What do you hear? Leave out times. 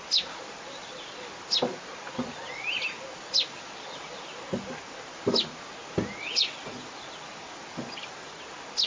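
Small bird calling: short, high, sharp chirps, some sliding down and some rising.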